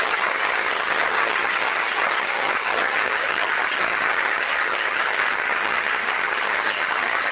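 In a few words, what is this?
audience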